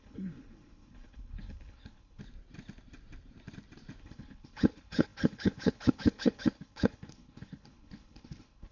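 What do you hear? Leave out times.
Airsoft rifle firing close by.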